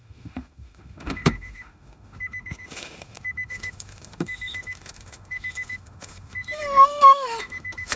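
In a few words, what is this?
car chime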